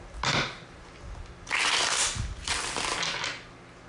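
A deck of tarot cards shuffled by hand: a short sharp riffle about half a second in, then a longer, louder shuffle around two seconds in, followed by a few shorter rustles.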